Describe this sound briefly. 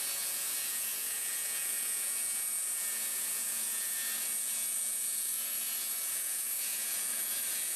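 Delta table saw switched on, its motor spinning up to speed with a rising whine.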